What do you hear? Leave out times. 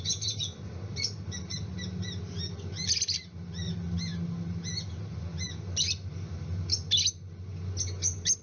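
Featherless parrot chick chirping and squawking in many short, sharp, high calls, some in quick runs, over a faint steady low hum.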